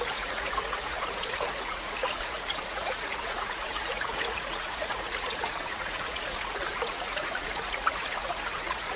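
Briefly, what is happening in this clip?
Calm river water flowing steadily, an even, unbroken rush with fine trickling detail.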